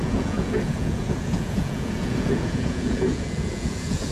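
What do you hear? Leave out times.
A train passing close by: wheels on the rails with a clattering rhythm and faint wheel squeal.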